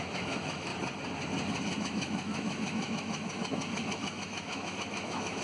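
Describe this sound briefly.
Diesel locomotive engine chugging steadily under power, with the rumble of the moving train.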